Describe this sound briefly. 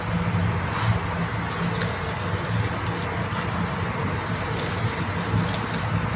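A few light clicks and taps as a spoon and a small plastic tub and lid are handled, with seasoning shaken over fish pieces in a plastic bowl, over a low steady hum.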